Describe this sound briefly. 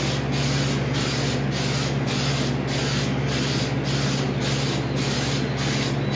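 Aerosol spray-paint can hissing in short, rapid bursts as paint goes onto a wheel rim.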